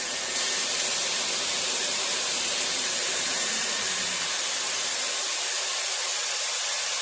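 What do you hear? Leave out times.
Dyson Airwrap Complete Long hair styler running steadily on its curling barrel: a loud rush of air with a thin high whine as the barrel draws in and holds a section of damp hair.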